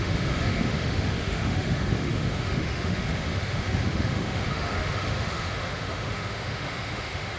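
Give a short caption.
Airbus A330-300's Rolls-Royce Trent 700 jet engines running at low thrust as the airliner taxis.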